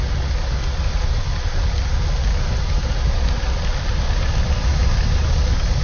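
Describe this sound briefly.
Wind rumbling on the microphone of a bike-mounted action camera while riding.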